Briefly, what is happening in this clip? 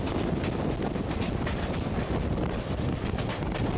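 Wind rushing and buffeting the microphone, over the low rumble of an Alaska Railroad passenger train running at speed.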